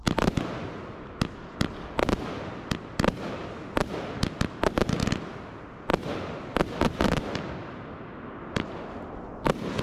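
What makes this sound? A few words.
firework cake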